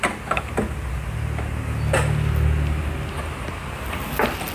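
Screwdriver clicking and scraping against the screws and sheet-metal frame of an opened PA amplifier, a few separate sharp ticks with the loudest near the end, and a low hum during the first three seconds.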